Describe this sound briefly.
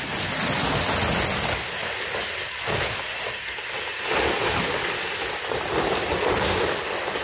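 Large fan-palm leaves rustling and swishing as they are lifted and laid over a bamboo roof frame, coming in uneven surges.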